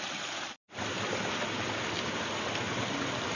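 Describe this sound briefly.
Steady rushing and gurgling of water flowing in a small stream.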